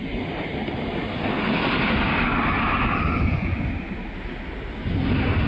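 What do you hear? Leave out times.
Road traffic: two vehicles passing one after another, each a rushing rumble that swells and fades.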